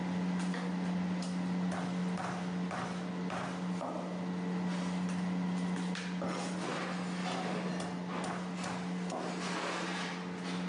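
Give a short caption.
Steel cleaver chopping blocks of frozen fish on a wooden chopping board: irregular sharp knocks of the blade striking through the ice-hard fish into the wood, over a steady low hum.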